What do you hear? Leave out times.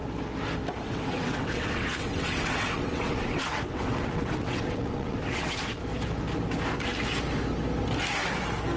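Shovels and a hoe scraping and dragging through wet concrete as it is spread in a wooden form, in repeated irregular strokes, over the steady hum of an engine running.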